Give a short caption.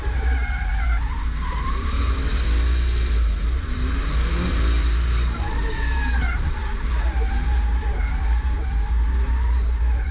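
Toyota JZX100's straight-six engine, heard from inside the cabin, revving up and down again and again as the car is driven through drifts, over a constant deep rumble.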